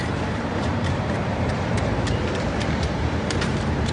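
Steady rumble of street traffic, with a run of light, sharp metallic clicks and scrapes from a knife sliding grilled mutton along a steel skewer.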